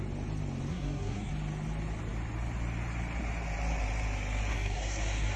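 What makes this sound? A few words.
engine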